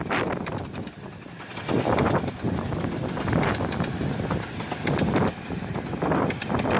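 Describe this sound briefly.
A 15-inch-gauge Romney, Hythe & Dymchurch Railway steam locomotive working a passenger train past.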